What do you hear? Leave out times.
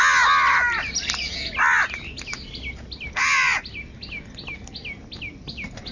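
A flock of house crows cawing over and over, their harsh calls overlapping as they squabble over food.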